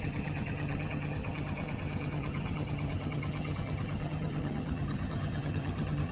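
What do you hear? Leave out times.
A small engine running steadily at idle.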